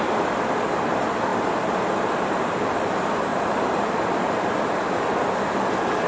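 Steady, even background noise inside a Sotetsu 11000 series electric train car standing at a station, with no motor or inverter sound.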